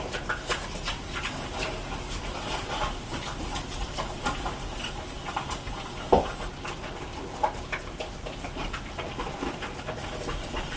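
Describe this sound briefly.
Pot-bellied pig and dog eating: faint, irregular chewing and smacking clicks.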